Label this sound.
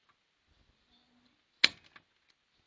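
solder sucker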